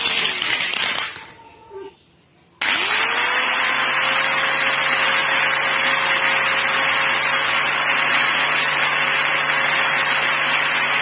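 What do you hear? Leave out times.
Angle grinder motor.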